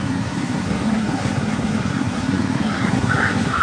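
A vehicle engine idling steadily, a low even drone with a fine regular pulse.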